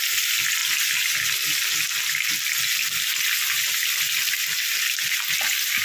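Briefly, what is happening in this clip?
Sliced onions deep-frying in a pan of hot oil, a steady sizzle, on their way to golden brown.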